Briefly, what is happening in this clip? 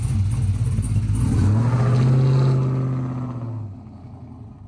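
Chevrolet Silverado pickup's LS V8 engine revving as the truck pulls away and accelerates, rising and falling in pitch in about three runs, each breaking off abruptly.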